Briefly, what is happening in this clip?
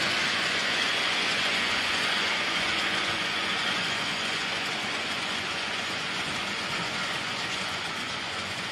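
OO gauge model trains running on the layout's track.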